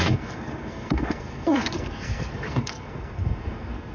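A white shelf unit being loaded into a car's open boot: one sharp knock about a second in, then a short falling squeak and a few light clicks as it is handled.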